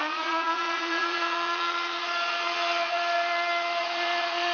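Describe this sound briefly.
Electric router running at speed while it routs the sink opening through a Formica-laminated countertop, a steady high whine.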